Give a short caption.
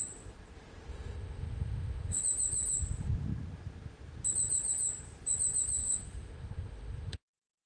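Goldcrest calling: a long series of short, very high, thin call bursts, each a quick run of a few notes, given in loose groups with short pauses between.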